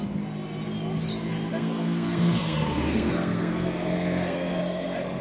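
A car's engine running close by on the street, growing louder toward the middle as it passes.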